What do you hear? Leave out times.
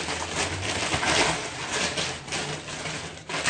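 Plastic packaging crinkling and rustling as a vacuum cleaner attachment is unwrapped and handled, with scattered light clicks of hard plastic.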